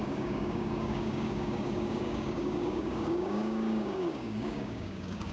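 Ford GT40's V8 idling steadily, then blipped about three and a half seconds in: the revs rise and fall back, followed by a shorter second blip.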